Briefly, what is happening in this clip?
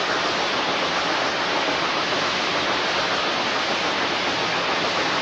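Steady rushing noise of a steam train under way, heard from beside the locomotive: wind and running noise with no separate exhaust beats.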